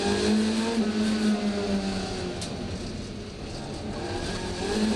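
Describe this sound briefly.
BMW E30 rally car's engine heard from inside the stripped cabin, driven hard: it revs up again and again and drops back between pulls.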